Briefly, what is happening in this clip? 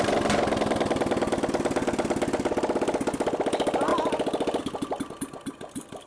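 Royal Enfield Classic 350 single-cylinder engine running at raised revs.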